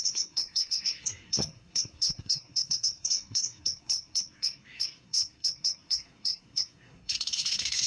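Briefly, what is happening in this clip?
Lovebirds in breeding condition chattering: many short, high, shrill chirps and squeaks, with long stretches of fast, near-identical repeated notes. The calls break off abruptly into silence several times.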